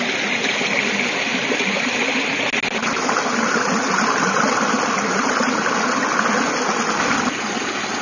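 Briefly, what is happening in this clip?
Shallow stream of water flowing over rocks, a steady rushing trickle whose tone shifts abruptly several times.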